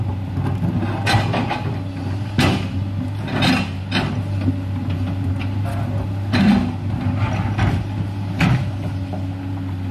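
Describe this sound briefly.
Komatsu hydraulic crawler excavator's diesel engine running steadily under load while its bucket scrapes and knocks against rock and stony earth.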